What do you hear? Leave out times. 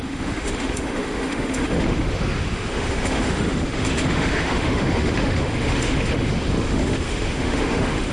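Mountain bike descending a dirt flow trail at speed: wind buffeting the GoPro microphone over the rumble of tyres on dirt, with scattered clicks and rattles from the bike.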